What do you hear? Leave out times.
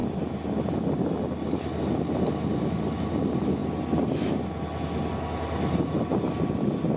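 Union Pacific diesel-electric locomotives running at the head of a coal train, with a steady engine drone as the lead unit creeps slowly past.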